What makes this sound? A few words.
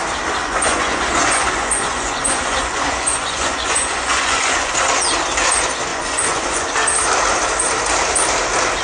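vehicle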